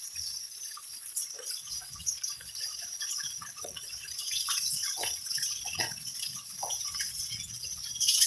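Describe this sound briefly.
Bluefish frying in shallow oil in a pot.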